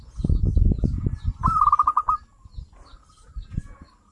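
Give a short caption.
Zebra dove (perkutut) giving short trilled coo calls, four in all.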